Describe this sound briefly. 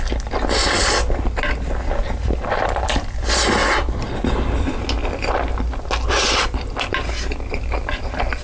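Close-miked eating: spicy instant noodles slurped in with chopsticks in several loud rushes, and a piece of grilled sausage bitten and chewed, with dense wet smacking and clicking of the mouth throughout.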